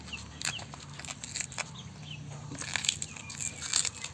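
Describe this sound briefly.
A cracked tempered-glass screen protector being scraped and pried off a phone screen with a thin metal tool: irregular sharp crackles and clicks as the glass splinters break away.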